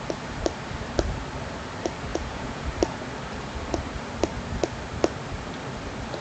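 Stylus tip tapping on a tablet's glass screen during handwriting: about a dozen light, irregularly spaced clicks over faint room hiss.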